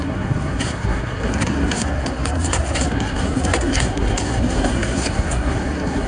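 City street ambience: a low, steady traffic rumble with irregular light clicking and jingling throughout, keys-like.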